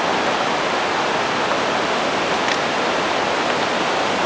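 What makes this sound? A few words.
waterfall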